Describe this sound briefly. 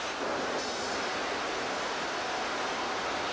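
Sawmill machinery running while timbers move along the saw line: a steady, even rush of noise.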